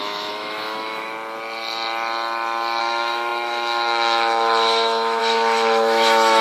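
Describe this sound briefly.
Zenoah G-38 two-stroke gasoline engine of a Fly Baby RC model plane running steadily in flight, growing louder as the plane nears and passes overhead.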